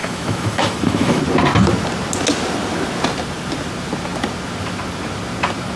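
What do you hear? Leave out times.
Synology DS215j NAS booting up: irregular sharp clicks and ticks from its hard drives spinning up and seeking.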